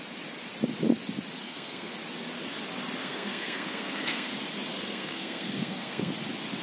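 Steady rain falling on a pond's surface, an even hiss that grows slightly louder after a few seconds. A few short low thumps come about a second in, with another near the end.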